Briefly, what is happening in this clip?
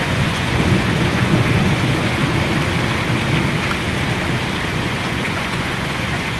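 Hail mixed with heavy rain pelting down in a dense, unbroken hiss.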